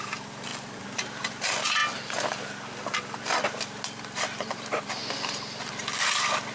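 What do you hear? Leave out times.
Two metal spades digging open a grassy earth burial mound: sharp chops of the blades into the soil at an irregular pace, with longer scrapes as clods are levered up and thrown aside.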